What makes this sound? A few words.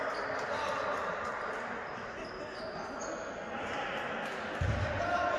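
basketball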